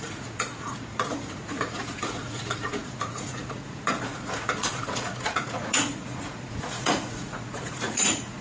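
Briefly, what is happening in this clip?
Cutlery clinking against small ceramic and steel bowls as dry seasonings are mixed and dishes are moved on a steel counter.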